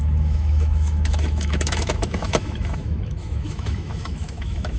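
Close-up chewing of a bite of fried chicken sandwich, with short crisp crunches for a second or two after the bite, over a steady low hum inside the car.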